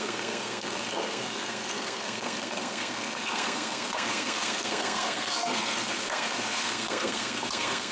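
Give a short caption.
Chicken pieces sizzling steadily in hot oil in a frying pan, their released juices already cooked off.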